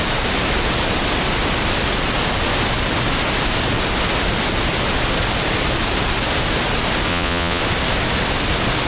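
Steady, even hiss of recording noise from the camera's microphone, with nothing else standing out.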